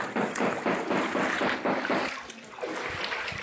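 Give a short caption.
Legs wading through knee-deep floodwater, sloshing and splashing in a quick rhythm.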